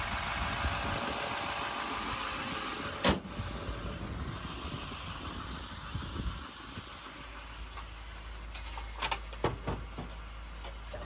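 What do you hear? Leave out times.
A Duramax diesel pickup engine idling steadily, with a few sharp clicks and knocks over it.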